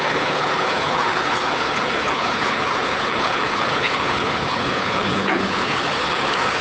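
Steady vehicle engine noise as a Dodge Ram pickup stuck in soft mud is pulled free, with one short sharp click about five seconds in.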